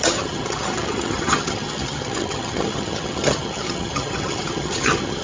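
A large kitchen knife cutting and scraping through packing tape on a cardboard box, with a few sharp taps of the blade on the box, the loudest just after the start and another near the end, over a steady hiss.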